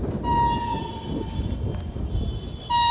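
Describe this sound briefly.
Horn of an approaching WAP-5 electric locomotive.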